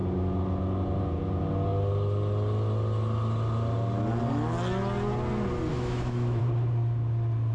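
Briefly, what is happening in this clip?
Four-cylinder engine of a front-wheel-drive Chevy Cobalt SS dirt track race car running steadily, heard loud from inside the cockpit.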